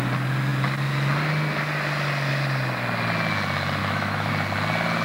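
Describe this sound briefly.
Farm stock pulling tractor's diesel engine running hard under the load of the pulling sled.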